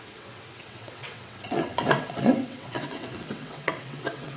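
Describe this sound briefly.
Metal spoon scraping and tapping against kitchen vessels while spice paste is added to akra batter.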